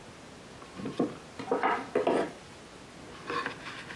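A steel rule and clamps handled on a wooden shooting board: short scrapes and knocks in three small groups, the loudest just under two seconds in.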